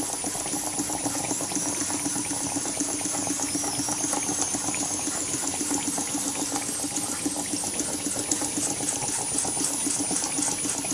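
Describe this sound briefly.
Bassett-Lowke toy live-steam donkey engine running: the small cylinder chuffs in a fast, even rhythm under a steady hiss of steam, with a wet sputter.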